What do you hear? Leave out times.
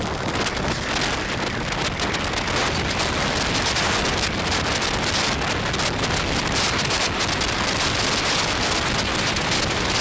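Loud steady wind rushing over the microphone of a camera riding on a moving motorbike.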